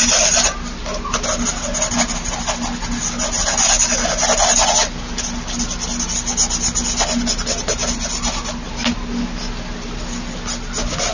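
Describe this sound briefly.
Pencil scratching on sketchbook paper.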